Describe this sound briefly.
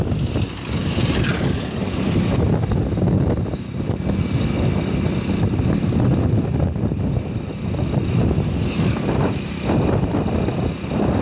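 Wind buffeting the microphone and engine and road noise of a moving motorcycle, a steady low rumble.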